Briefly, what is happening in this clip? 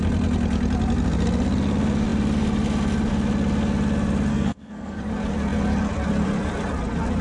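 Tractor engine running loud and steady as the tractor drives over a field.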